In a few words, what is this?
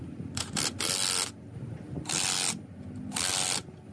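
impact wrench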